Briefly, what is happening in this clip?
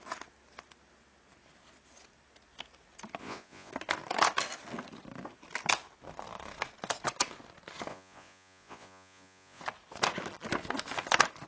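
Crinkling and rustling of a LEGO Minifigures plastic blind bag and its folded paper leaflet being handled and unfolded, in three bouts of crackling with short pauses between them.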